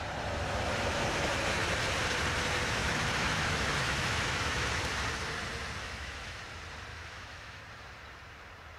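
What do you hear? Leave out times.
Electric multiple-unit passenger train passing on an electrified main line.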